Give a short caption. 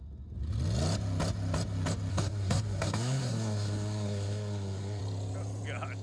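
Dodge Durango V8 engine revved hard.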